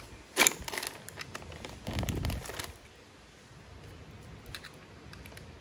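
Small sharp clicks and scrapes of a flathead screwdriver working at the plastic gears of a Traxxas 2085 servo being taken apart, with some plastic rustle and handling bumps. The clicks come in a quick cluster about a second in, with a few fainter ticks near the end.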